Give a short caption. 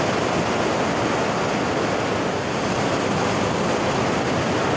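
Heavy winter ocean swell breaking on rocks and washing through the rocky shallows: a steady, continuous rush of surf.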